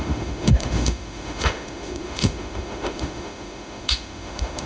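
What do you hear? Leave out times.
Irregular sharp clicks and light taps over faint room noise.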